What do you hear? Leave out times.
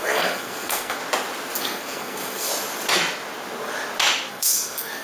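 Two people play-wrestling on a bed, scuffling, with a series of about six sharp smacks and knocks.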